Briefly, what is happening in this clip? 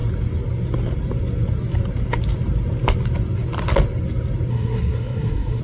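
Close-up eating sounds: chewing a bite of a chocolate-and-nut-coated ice cream bar.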